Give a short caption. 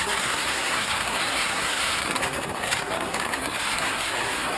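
Steady rush of wind buffeting the microphone of a GoPro mounted on a Hobbyking Bixler RC plane in flight.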